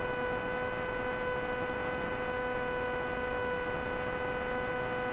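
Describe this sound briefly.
Brushless motor (Multistar Elite 2204) and 6x3 propeller of a Wing Wing Z-84 flying wing running steadily at cruise throttle.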